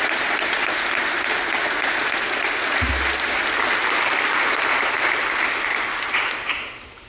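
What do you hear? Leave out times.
A congregation applauding.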